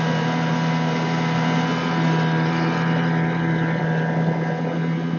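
Twin Tohatsu 30 hp outboard motors driving an aluminium boat at speed, a steady engine drone that eases off slightly in the last couple of seconds.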